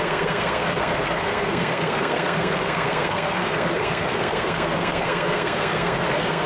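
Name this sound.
stream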